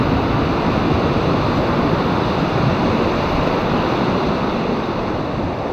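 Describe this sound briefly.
Water of a rocky mountain stream rushing steadily over stones and small falls, an even, unbroken rush.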